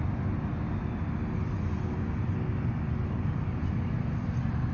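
Steady low rumble of motor traffic, with a faint steady hum over it.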